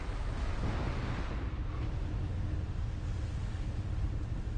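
Motorhome driving on a rain-soaked road, heard from the cab: a steady low engine and road rumble under the rushing hiss of tyres on wet pavement.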